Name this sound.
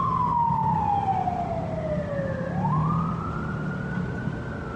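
siren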